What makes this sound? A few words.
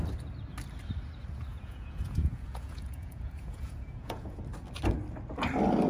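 car door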